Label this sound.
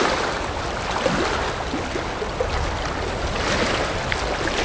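marker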